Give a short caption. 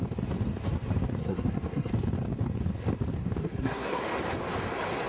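Running noise of a moving passenger train heard at an open window.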